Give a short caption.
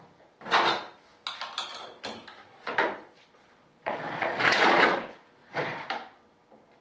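Irregular sharp knocks and taps, about a dozen strong ones, with a few longer scraping noises, as a mold is worked apart to free a vertical stabilizer part.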